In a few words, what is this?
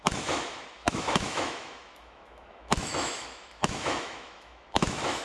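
pistol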